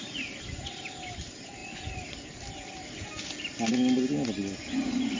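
Small birds chirping over a steady high insect buzz. About three and a half seconds in, a brief human voice rises above them.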